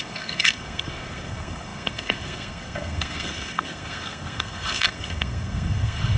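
A few sharp clicks and knocks of small hard gear being handled: the loudest about a second in, another near the middle, a softer rustling knock near the end. A low rumble builds over the last second or so.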